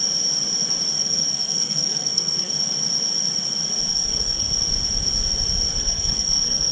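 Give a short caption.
A steady, high-pitched insect drone that holds one even pitch throughout.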